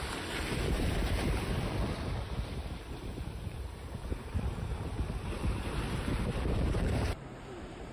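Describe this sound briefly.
Small sea waves breaking and washing up on a sandy shore, with wind buffeting the microphone.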